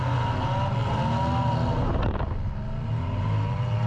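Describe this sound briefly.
Compact demolition derby car's engine running hard, its revs climbing several times as the driver accelerates, over a loud continuous rattle of engine and chassis.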